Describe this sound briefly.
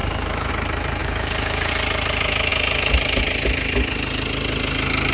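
Vehicle engine idling steadily, with a few low knocks now and then.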